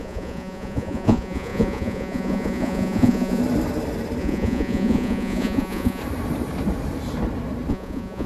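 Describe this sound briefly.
British Rail Class 43 HST diesel power cars running past, a steady engine hum with the wheels clacking over rail joints.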